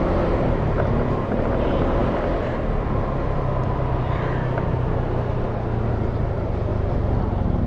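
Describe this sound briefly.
Honda Click scooter's single-cylinder engine running while riding along a city street, mixed with road and wind rumble; the engine note rises and falls a little with the throttle.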